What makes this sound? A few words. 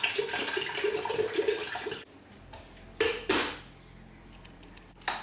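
pouring water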